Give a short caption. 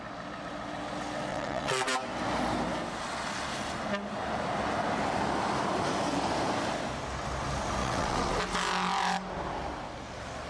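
Diesel lorries driving past one after another on a wet road, engines running and tyres hissing on the wet surface.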